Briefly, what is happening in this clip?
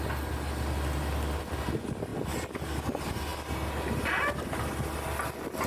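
Hitachi hydraulic excavator's diesel engine running steadily while it digs soil and roots with its bucket.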